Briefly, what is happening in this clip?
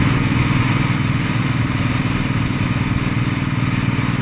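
Cruiser motorcycle engine running steadily while under way, its pitch and loudness staying level, with a constant rushing noise over it.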